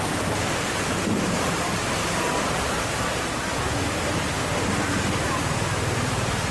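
Steady rush of turbulent water pouring through a concrete dam outlet channel.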